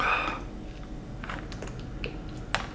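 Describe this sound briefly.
A person drinking a shake from a plastic shaker bottle.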